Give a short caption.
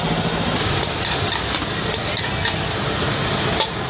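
Metal cooking utensils clanking against a wok and pots as noodles are cooked.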